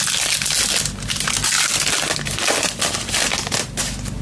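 A trading card pack's foil wrapper being torn open and crinkled: a dense crackling rustle with many sharp crinkles, dying away near the end.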